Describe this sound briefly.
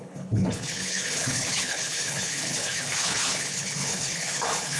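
Water running from a kitchen tap into a sink, with a few sharp clatters of utensils.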